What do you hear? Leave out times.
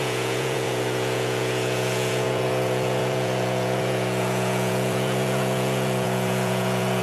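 Wood-Mizer LX150 portable sawmill running steadily under load as its band blade cuts along a log, an even engine hum under a hiss of sawing.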